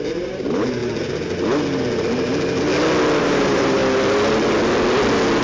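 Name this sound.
motorcycle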